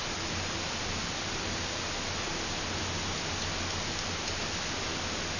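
Steady hiss with a faint low hum and no distinct events: the recording's background noise, room tone picked up by the camera's microphone.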